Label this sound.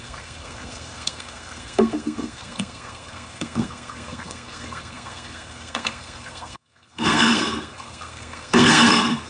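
blender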